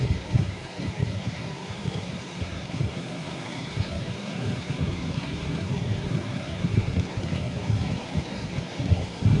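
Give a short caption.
Motorcycle engine running at low speed, heard through a helmet-mounted camera microphone.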